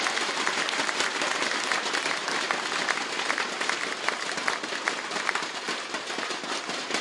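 Crowd of spectators applauding a strike in a bowling final: dense, steady clapping that slowly tapers off near the end.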